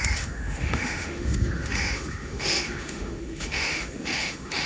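Crows cawing faintly in the background, several short caws one after another.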